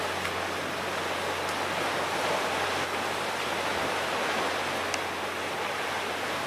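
Steady rushing outdoor noise of sea and wind, with a faint steady low hum underneath and a couple of faint ticks.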